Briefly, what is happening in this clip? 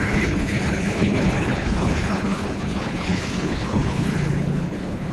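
Road traffic: a steady engine hum with tyre noise, and other vehicles swelling past now and then.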